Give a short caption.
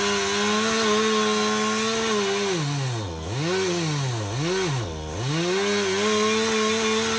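Gas chainsaw cutting into a pine trunk at full throttle, its pitch sagging under load.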